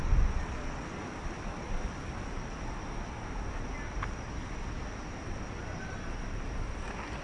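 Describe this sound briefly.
Night-time city street ambience: a steady hum of road traffic.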